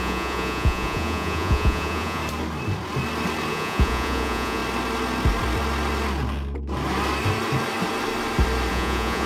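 Electric countertop blender running at speed, whipping a liquid cake batter of oil, sugar, milk, vanilla and eggs. The steady motor whir breaks off for a moment about six and a half seconds in, then runs on.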